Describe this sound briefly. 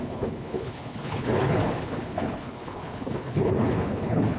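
Gusts of wind buffeting the phone's microphone in irregular rumbling bursts, over the steady rush of a swollen river in flood.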